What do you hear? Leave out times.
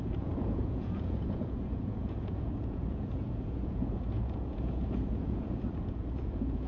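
Passenger train running steadily, with the rumble of the coach and wheels heard through an open window.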